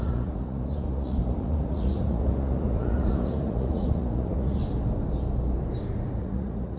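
A small bird chirping repeatedly, short high chirps about two a second, over a steady low background rumble of outdoor noise.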